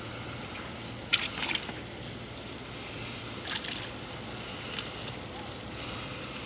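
Fishing net being hauled by hand over the side of a small boat, the wet net rustling and dripping. Two short, louder splashy bursts come about one and three and a half seconds in, over a steady low hum.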